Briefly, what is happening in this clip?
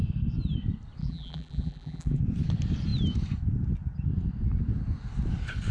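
Wind buffeting the microphone in gusts, with a few short falling bird calls.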